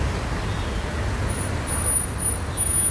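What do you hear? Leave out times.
Road traffic in a jam: a steady low rumble of vehicle engines.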